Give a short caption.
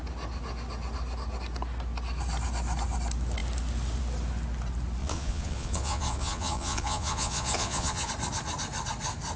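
Stylus nibs rubbing across the screens of Huion Kamvas GT-191 pen displays in long coloring strokes, with a couple of light clicks, over a steady low hum.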